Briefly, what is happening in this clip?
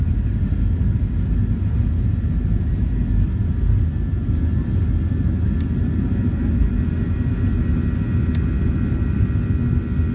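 Cabin sound of a Southwest Boeing 737-800 on its takeoff roll: jet engines at takeoff thrust give a steady whine over a heavy low rumble.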